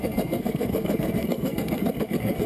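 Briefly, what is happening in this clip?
Narrow-gauge steam locomotive Loch working as it gathers speed: a fast, steady beat of exhaust chuffs over the running rumble of the train.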